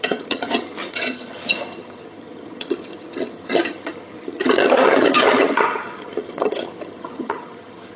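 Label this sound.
spray can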